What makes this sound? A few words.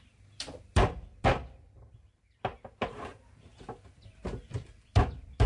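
plastic knocks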